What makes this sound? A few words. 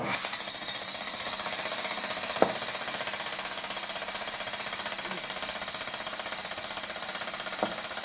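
jackhammer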